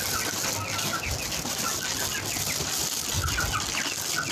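Young chickens clucking, a scatter of short, soft calls in small runs.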